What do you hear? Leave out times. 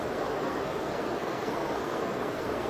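Shallow river running over rocks and riffles: a steady rush of flowing water.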